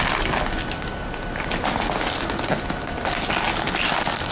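Plastic shrink-wrap on a sealed trading-card booster box crinkling as it is turned over in the hands. The crackles and rustles come irregularly, loudest right at the start and again about four seconds in.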